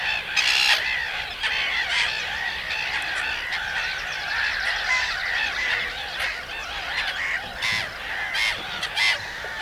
Smogulec, Zamczysko - bird island
hundreds of birds live on the artificial water reservoirs build for farming fish. On the reservoir in front of me was a little island, covered with shouting birds. After a few minutes a few of them flew towards me and started circling over me. A housing estate to the left, a car leaving, man working his grinder. (roland r-07)
wielkopolskie, RP, 9 June 2019, 09:16